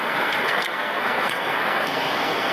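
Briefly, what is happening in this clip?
Steady rushing of water through a river rapid.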